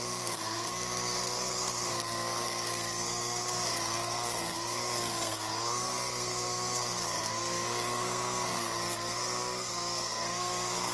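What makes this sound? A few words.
line trimmer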